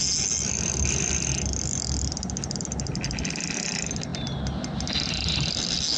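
Spinning reel cranked steadily against a hooked bass, a fine high whir from its rotor and gears. The cranking stops for about three seconds in the middle, where faint rapid ticking comes through, then the whir resumes.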